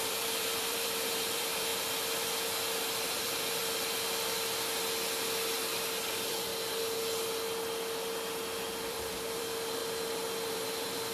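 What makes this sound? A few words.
vacuum cleaner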